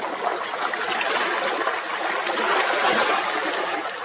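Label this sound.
sea waves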